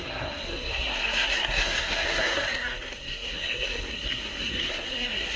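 Jet ski running at speed across open water: a steady engine and water-rush noise with heavy wind buffeting on the camera's microphone.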